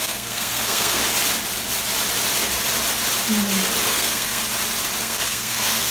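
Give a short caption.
Thin plastic shower cap crinkling and rustling as it is pulled down over the head and tied.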